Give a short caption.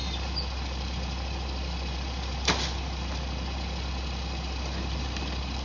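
Mack MR rear-loader garbage truck pulling up, its engine pitch rising and falling.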